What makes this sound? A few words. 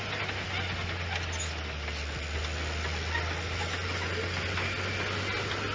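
diesel engine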